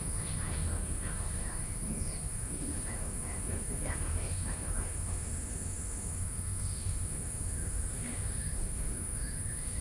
民意里, Hualien City - in the Park
Birdsong, Morning at Park, Many older people are sports and chat
Binaural recordings
Hualien County, Taiwan, August 2014